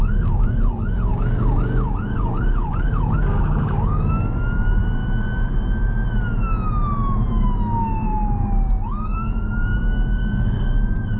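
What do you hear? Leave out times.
Ambulance siren heard from inside the vehicle.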